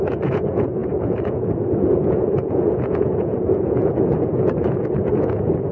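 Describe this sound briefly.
Car driving along a paved road: steady road and engine noise with wind buffeting the microphone, and many small knocks and ticks throughout.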